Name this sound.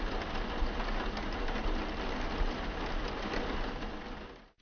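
clock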